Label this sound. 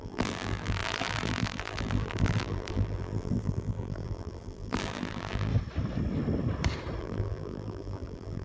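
fireworks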